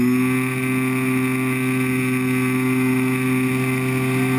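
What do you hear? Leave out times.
Electric motor and propeller of a ParkZone Extra 300 RC plane whining in flight, muffled inside the camera's waterproof housing.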